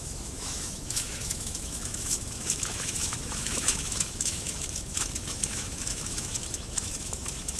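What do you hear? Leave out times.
A group of wild boar moving about and wallowing in mud and leaf litter: many short, irregular rustles and scuffs over a steady hiss.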